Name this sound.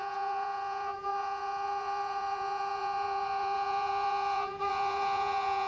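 train horn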